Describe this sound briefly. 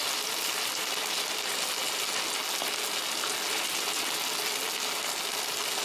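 T-bone steak and gravy sizzling in a hot cast-iron skillet: a steady sizzle with scattered small pops and crackles.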